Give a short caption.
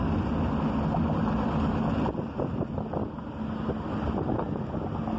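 Wind buffeting the phone's microphone and road rumble from a moving car.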